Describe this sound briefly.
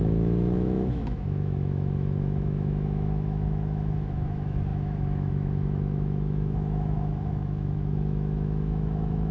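BMW R nineT's boxer twin engine under way, heard from the rider's seat.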